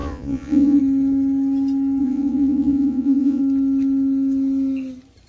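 A pū (conch shell trumpet) blown in one long, steady note lasting about four and a half seconds, cutting off about five seconds in. In Hawaiian protocol this blast signals the start of a ceremony.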